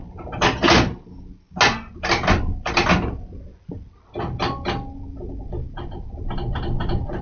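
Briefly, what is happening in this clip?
Clicks and clunks of a vintage reel-to-reel tape recorder's transport mechanism being worked by hand, its drive band loose.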